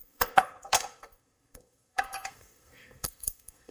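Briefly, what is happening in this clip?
Suspension mounting bolts, washers and lock nuts clinking as they are set down in a snowmobile ski.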